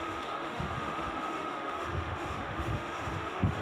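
Steady background noise, a low uneven rumble with hiss and a faint high hum, with no speech.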